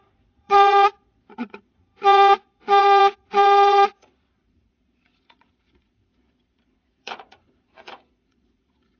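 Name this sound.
car horn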